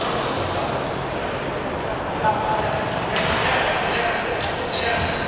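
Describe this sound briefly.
Basketball game on a wooden court in a large, echoing hall.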